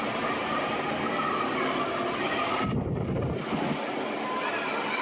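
Loud, steady, echoing din of a crowded indoor pool deck before a swim heat, with many voices and pool noise blended into one roar. A brief low rumble comes about three seconds in.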